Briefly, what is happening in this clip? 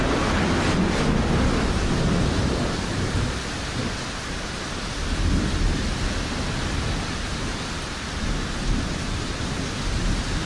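Heavy rain falling steadily with rolling thunder.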